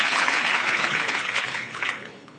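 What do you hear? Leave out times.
Studio audience applauding.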